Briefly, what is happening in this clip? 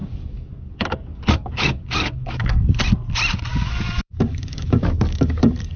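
Cordless drill-driver and socket ratchet loosening 10 mm bolts on a plastic air intake box: a run of clicks, knocks and rattles.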